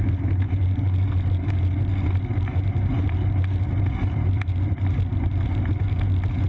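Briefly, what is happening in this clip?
Steady low rumble of a bicycle rolling along a paved path, picked up through the seat-post mount of a GoPro Hero 2: tyre and frame vibration with some wind, loud and unbroken.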